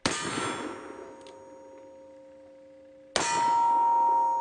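Two shots from a .44 black-powder Remington New Model Army cap-and-ball revolver, about three seconds apart. Each is followed by a long metallic ring, like a struck steel target; the ring after the second shot is the louder.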